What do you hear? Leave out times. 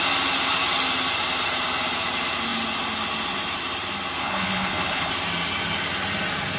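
Spindle of a two-head CNC wood router running with a steady whine over a broad hiss of cutting.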